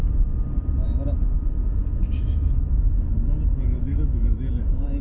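Steady low rumble of a vehicle driving along a rough, unpaved mountain road, heard from inside the vehicle, with voices talking over it.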